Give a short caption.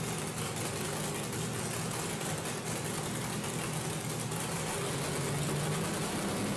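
Pulling truck's new racing engine running loud and steady at idle.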